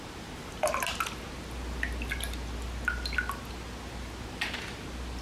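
Hands splashing in a bowl of water, then water dripping back into the bowl from a lifted clump of mini hair grass: a short burst of splashes about half a second in, then a few scattered drips.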